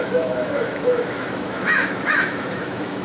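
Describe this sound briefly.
Crow cawing.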